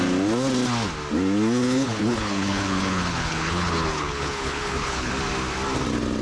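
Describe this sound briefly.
Enduro motorcycle engines being ridden off-road, the engine note rising and falling again and again as the throttle is opened and closed through tight hairpin turns.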